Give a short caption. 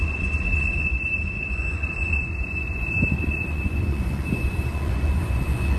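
Freight cars rolling past on steel wheels that squeal against the rails, over a steady low rumble.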